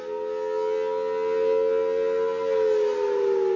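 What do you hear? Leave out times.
FS&S Thunderbolt 1000AT rotating-horn warning siren sounding the attack signal.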